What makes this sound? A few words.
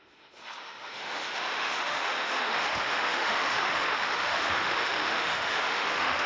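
applause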